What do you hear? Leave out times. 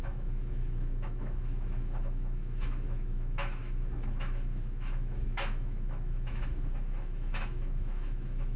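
GE Spacemaker DSKS333E clothes dryer tumbling a load: a steady low hum from the motor and drum, partly picked up through a contact mic on the front panel. Irregular metallic clicks and scrapes come through it from a jeans button and zipper hitting the drum.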